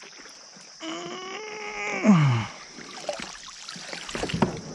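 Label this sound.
kayak paddle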